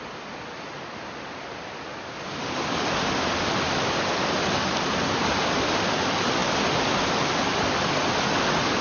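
Rushing mountain creek water: a steady, even rush that grows louder about two and a half seconds in and then holds level.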